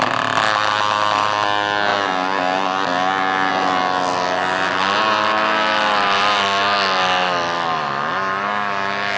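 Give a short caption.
Moto3 racing motorcycles' 250 cc single-cylinder four-stroke engines revving hard, several at once, their pitch climbing and dropping over and over.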